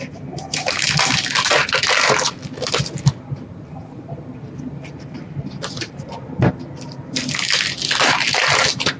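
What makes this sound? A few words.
card pack wrapper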